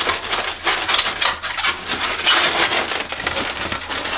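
Inflated latex 260 modelling balloons squeaking and creaking as they rub against each other while one is pushed through a loop and the pair is twisted, a dense run of short rubbery squeaks.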